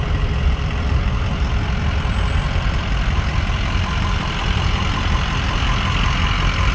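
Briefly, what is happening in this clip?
Road traffic: cars and buses running in slow, heavy traffic, a steady engine rumble and road noise.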